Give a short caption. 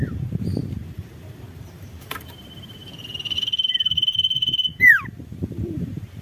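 Sirtu songbird singing.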